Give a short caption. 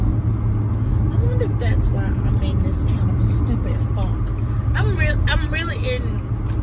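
Steady low rumble of road and engine noise inside a moving car's cabin.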